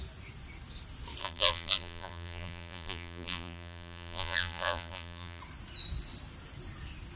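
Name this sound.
birds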